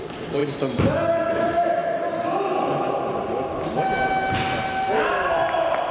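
Sounds of an indoor basketball game in an echoing gymnasium: a ball dribbling on the gym floor, sneakers squeaking as players cut and stop, and players calling out to each other.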